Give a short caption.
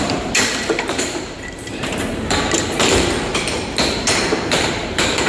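Air hockey puck and strikers clacking on a 'Speed Hockey' table: a dozen or so sharp hits at irregular intervals as the plastic puck is struck back and forth and bounces off the rails.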